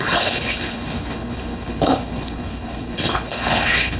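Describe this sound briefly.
A fork clinking and scraping against a stainless steel mixing bowl while a soft mashed-potato and egg filling is stirred.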